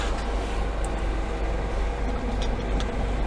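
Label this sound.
truck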